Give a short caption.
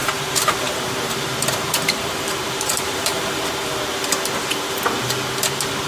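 Scattered light metallic clicks and ticks as a Campagnolo Super Record bottom bracket cup, Italian-threaded, is handled and turned by hand in the bicycle frame's bottom bracket shell, over a steady low hum.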